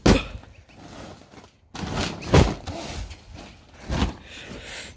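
Heavy thumps on a trampoline mat as a giant woven-plastic packing pillow is knocked about: three hard thuds roughly one and a half to two seconds apart, with rustling and scraping between them.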